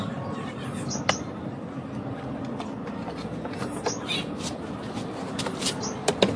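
Scattered light clicks and taps from a car's plastic taillight housing and bulb socket being handled and refitted, over a faint steady background with a few brief high bird chirps.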